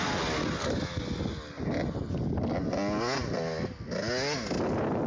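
Suzuki RM125 two-stroke dirt bike engine passing close over the microphone on a jump, then revving up and down in several quick bursts as it rides away. A steady rushing noise takes over near the end.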